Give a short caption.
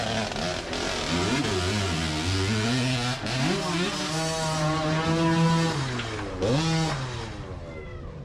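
Youth dirt bike engines revving up and down as riders pick their way over rocks and through a creek crossing, with water splashing.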